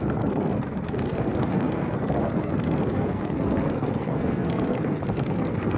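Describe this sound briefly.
Wind buffeting the camera microphone over the crunch and rattle of a mountain bike's tyres rolling fast down a loose gravel track, with constant small clicks and knocks.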